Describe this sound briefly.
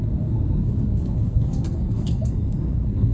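Steady low cabin rumble of a Boeing 737 MAX 8 descending on approach with flaps extended: engines and airflow heard from inside the cabin by a window seat. A few faint clicks come through over it.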